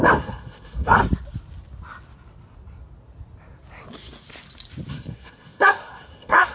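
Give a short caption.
A standard poodle barking playfully.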